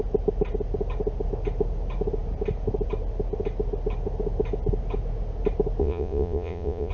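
Camera autofocus motor clicking over and over, about three ticks a second, as it keeps hunting for focus, over a low steady hum.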